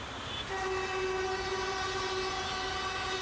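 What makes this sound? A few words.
train horn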